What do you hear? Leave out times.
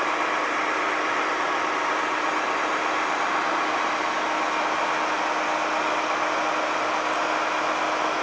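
Steady engine idling under a wash of noise.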